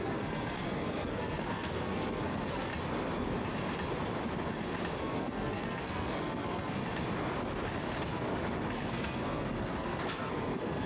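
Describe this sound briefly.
Freight train cars rolling steadily past at close range, a continuous rumble of wheels on rail.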